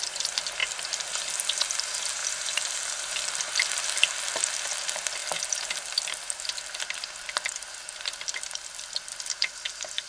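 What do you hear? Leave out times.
A frozen loempia deep-frying in the hot oil of an electric deep fryer.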